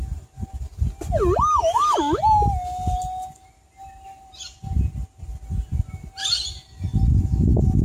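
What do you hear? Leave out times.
Minelab GPZ 7000 metal detector's steady threshold hum, wavering in pitch a few times as a target responds while a handful of soil is checked over the coil. Low bumps and rustles of the soil being handled come and go.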